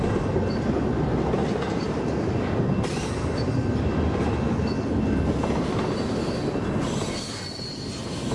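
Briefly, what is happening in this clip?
Double-stack intermodal well cars rolling past close by: a loud, steady rumble of steel wheels on rail with occasional knocks and clanks from the cars, and a thin high wheel squeal running through much of it.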